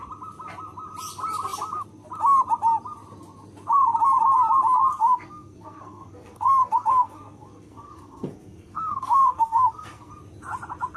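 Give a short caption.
Local zebra dove (perkutut) singing.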